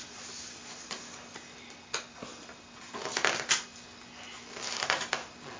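Paper pages of a book being turned by hand: two short rustles, about three seconds in and about five seconds in, with a few faint taps between. A low steady hum runs underneath.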